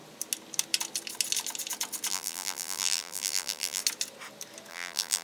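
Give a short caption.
Hand ratchet clicking in quick runs, with short pauses between, as oil pan bolts are run in and snugged before torquing.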